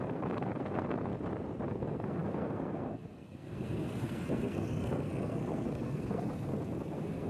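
Wind buffeting the microphone on a moving motorcycle, mixed with the motorcycle's engine and road noise. It eases briefly about three seconds in, then comes back.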